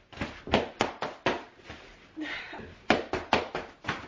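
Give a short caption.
Boxing gloves striking padded focus mitts.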